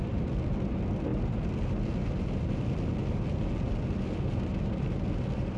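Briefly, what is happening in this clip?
Steady road noise inside a moving car on a rain-soaked highway: tyres on wet pavement and the car's running, heard through the cabin.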